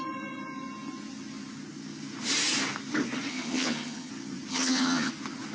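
A steady low hum of the film's ambience, broken by four or five short, sharp knocks or bumps in the middle.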